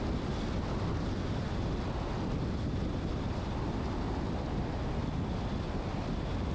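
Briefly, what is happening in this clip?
Car driving along a gravel road: steady tyre rumble and wind noise on the microphone, with no clear engine note.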